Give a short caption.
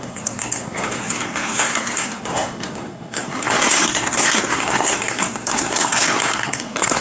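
Clear plastic accessory bags crinkling as gloved hands handle and turn them over, in several stretches with short pauses between.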